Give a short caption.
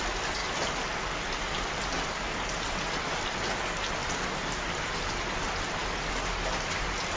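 Steady rain.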